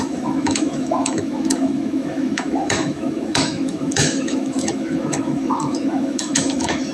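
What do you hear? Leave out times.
Lock pick and tension tool working inside a brass challenge-lock cylinder: irregular small metallic clicks and ticks as the pick probes under the warding and sets pins, a few of them sharper than the rest, over a steady low hum.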